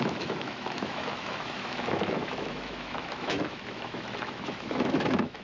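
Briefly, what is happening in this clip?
Rumble of a vehicle and trailer on a rough, potholed gravel road, with wind on the microphone.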